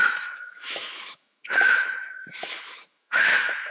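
A woman's heavy breathing in time with repeated jump squats: three sharp, forceful exhales about a second and a half apart, each followed by a softer intake of breath.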